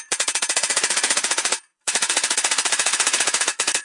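Hand hammer striking a sheet-steel floor repair panel over a form tool in fast, rapid blows, hammering a strengthening channel into the panel. The blows come in two runs of about two seconds with a brief pause between them.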